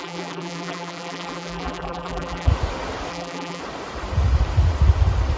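Shallow creek water rushing steadily over a rocky bed. From a little past three and a half seconds in, wind buffets the microphone with an uneven low rumble that is louder than the water.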